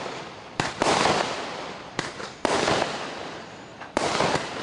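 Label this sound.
firework cake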